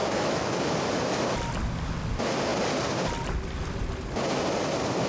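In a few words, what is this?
surf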